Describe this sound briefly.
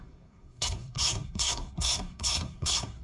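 Metal hand-tool work on a homemade valve spring compressor: sharp clicks of a pick against the valve collets.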